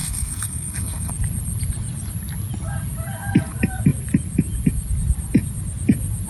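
A chicken clucking: a quick run of about eight short, sharp clucks beginning about halfway through, with a steady high-pitched whine behind.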